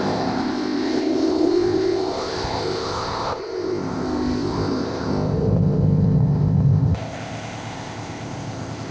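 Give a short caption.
Cammed 4.8L LS V8 making a wide-open-throttle dyno pull with the air cleaner off.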